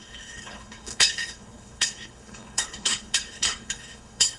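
Kitchen utensils and dishes clacking: a series of sharp, irregular knocks and clinks, about a dozen over a few seconds, as chopped food is handled on the cutting board.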